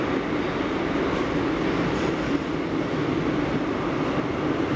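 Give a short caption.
Alstom AS2002 metro trains running through an underground station with a steady rumble.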